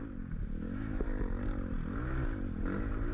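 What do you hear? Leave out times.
Off-road dirt bike engine revving up and down without a break as it is ridden hard over rough trail, heard from on the bike, with clattering over the bumps.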